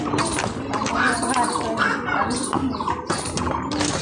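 Eating by hand from stainless steel plates: rice and curry squished and scooped with the fingers, with scattered light clicks as fingers and nails tap the metal.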